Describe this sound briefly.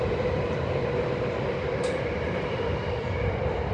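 Tokyo Metro Hanzomon Line subway train running between stations, heard from inside the passenger car: a steady rumble of wheels and running noise with an even hum on top.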